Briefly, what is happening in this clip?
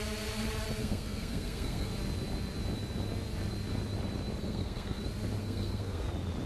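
3DR Solo quadcopter's electric motors and propellers whining steadily in flight, heard from the GoPro mounted on the drone, with wind rushing over the microphone.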